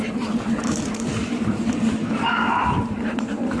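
Dogs at play with a brief dog whine about two and a half seconds in, over a steady low hum.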